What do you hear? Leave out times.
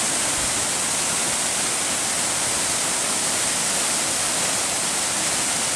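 Rushing water of Oshinkoshin Falls and the whitewater stream below it: a steady, even rush of falling water.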